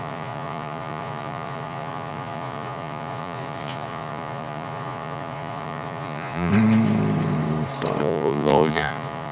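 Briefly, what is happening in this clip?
A steady low electrical hum runs throughout.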